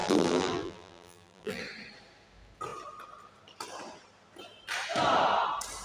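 Doubles badminton rally in an echoing sports hall: rackets striking the shuttlecock about five times, roughly once a second. The loudest hits come right at the start and about five seconds in.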